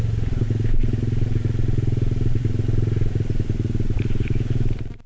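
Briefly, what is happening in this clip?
Yamaha Aerox 155 scooter's single-cylinder engine running at low speed on a dirt track.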